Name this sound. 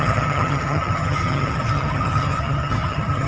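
vehicle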